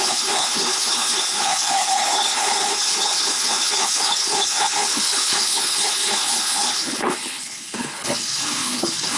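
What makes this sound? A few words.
power tool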